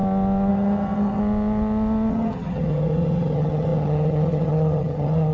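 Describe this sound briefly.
Suzuki GSX-R sport bike engine heard from the rider's seat.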